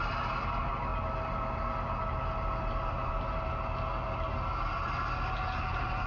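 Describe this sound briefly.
HO scale model freight train rolling past on the layout's track: the steady running noise of the cars' wheels on the rails.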